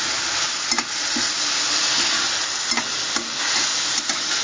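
Chopped onions sizzling steadily in hot oil in a stainless steel kadhai, with a few scrapes and knocks as a steel spatula stirs them against the pan.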